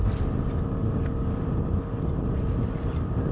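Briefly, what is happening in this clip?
Small outboard motor running steadily at trolling speed on an inflatable boat, with wind buffeting the microphone.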